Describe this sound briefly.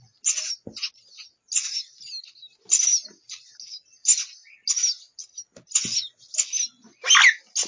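Myna nestlings begging while being fed.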